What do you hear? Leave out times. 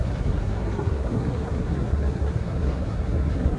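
Steady wind buffeting the microphone on an open boat, with water lapping and a few faint light knocks.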